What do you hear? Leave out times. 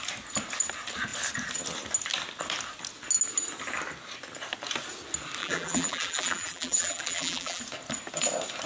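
A bulldog and a corgi play-fighting: a busy, irregular scuffle of many quick clicks and knocks, mixed with short dog vocal sounds.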